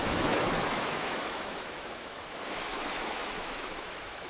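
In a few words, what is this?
sea waves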